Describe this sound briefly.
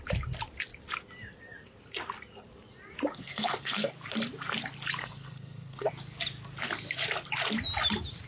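River water splashing in irregular bursts as a fish caught on a bottle-float hook line thrashes at the surface, jerking the plastic bottle about.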